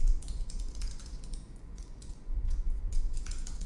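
Typing on a computer keyboard: quick, irregular key clicks.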